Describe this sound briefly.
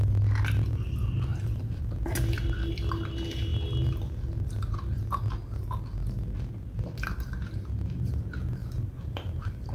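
Close-up mouth sounds of eating wet red clay paste by the spoonful: sticky chewing and lip smacking with many sharp, irregular mouth clicks, and a metal spoon scraping in a plastic tub.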